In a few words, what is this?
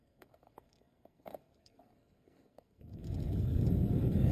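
wind noise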